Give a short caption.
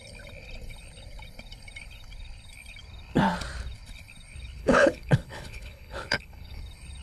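Crickets chirping steadily in a steady, pulsing high trill, with a few soft clicks.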